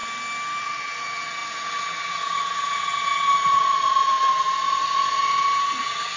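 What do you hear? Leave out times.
Electric power tool running continuously at high speed with a steady high-pitched whine that wavers slightly in pitch, over a hiss.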